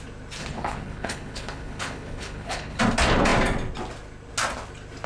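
A door being shut: a loud clattering bang about two and a half seconds in that rattles on for about a second, amid lighter knocks and shuffling steps before and after.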